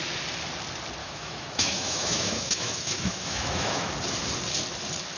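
Footsteps crunching on shingle pebbles close by, starting suddenly about one and a half seconds in as a run of sharp crunches a few tenths of a second apart, over a steady hiss.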